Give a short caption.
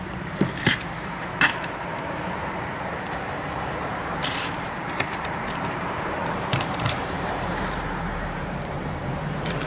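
Scattered light clicks and taps of a smartphone's plastic back frame being handled and pressed into place by hand, over a faint steady low hum.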